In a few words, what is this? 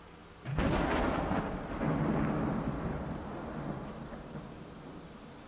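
fireworks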